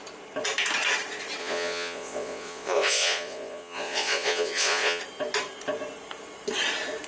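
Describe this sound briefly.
Scattered light metallic clinks and taps as a copper air line and its flare nut are handled and fitted against an air compressor's pump head, about a dozen at irregular intervals.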